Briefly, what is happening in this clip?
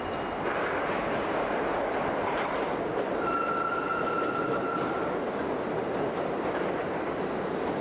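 A New York City subway train of Bombardier R62A cars pulls into the station, its steel wheels rumbling and clicking over the rails.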